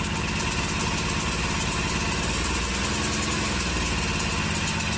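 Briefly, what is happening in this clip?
Small engine-driven portable generator running steadily.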